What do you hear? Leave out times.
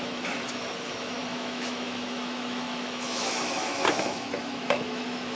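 Clicks and knocks of metal parts as a throttle body is worked free and lifted off the inlet manifold.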